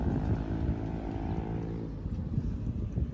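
A motor vehicle's engine passing on the bridge roadway and fading away over about two seconds, followed by quieter traffic rumble.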